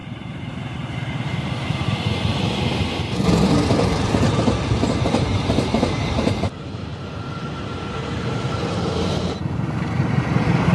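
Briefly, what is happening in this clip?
A passing train heard close up: wheels clattering over the rails with a diesel locomotive running, in several clips joined by abrupt cuts.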